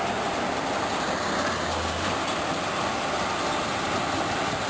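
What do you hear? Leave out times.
Nordberg mobile crusher running and crushing brick and concrete demolition rubble, together with the diesel engine and hydraulics of a Kobelco SK210 excavator loading it: a loud, steady, dense mechanical noise.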